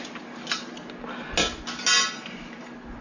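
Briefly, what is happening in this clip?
Metal tools and small parts clinking and clattering as they are handled in a plastic tool case.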